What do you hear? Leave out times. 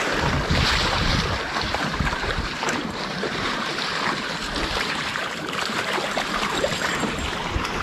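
Small sea waves lapping and splashing against the shore in irregular surges, with wind buffeting the microphone.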